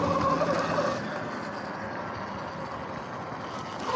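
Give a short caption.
Sur-Ron X electric dirt bike riding along: the motor's whine glides up and down in pitch with speed, over a steady rush of wind and tyre noise.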